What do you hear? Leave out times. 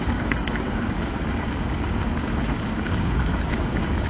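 A hot wok of browned pork belly sizzling and hissing as water goes in.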